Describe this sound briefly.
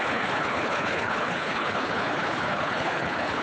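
Floodwater released through the dam's gates rushing and churning below them, a steady loud rush of water.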